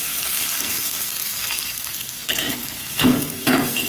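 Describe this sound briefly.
Stir-frying: a spatula clicks and scrapes rhythmically against the pan.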